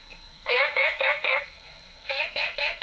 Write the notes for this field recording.
Frogs sound, Binaural recordings, Sony PCM D100+ Soundman OKM II